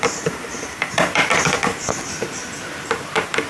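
Light clicks and taps of small plastic toy pet figures being handled and set down on a tabletop, in a couple of quick clusters.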